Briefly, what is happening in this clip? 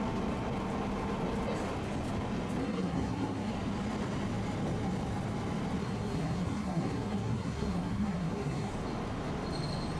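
Tosaden streetcar running on its rails: a steady rumble.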